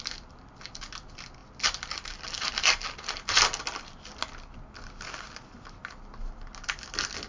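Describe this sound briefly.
Foil trading-card pack wrappers being torn open and crinkled by hand, in irregular short bursts of tearing and rustling.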